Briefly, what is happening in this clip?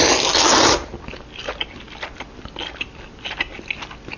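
Close-miked chewing of chewy jjolmyeon noodles and pig's feet, with many small wet mouth clicks.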